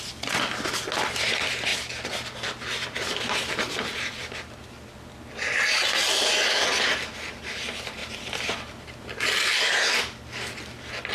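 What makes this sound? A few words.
knife cutting paper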